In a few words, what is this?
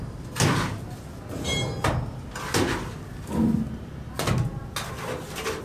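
construction work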